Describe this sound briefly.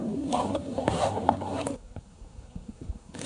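Footsteps on a brick path with the rustle and clicks of clothing and a handheld phone.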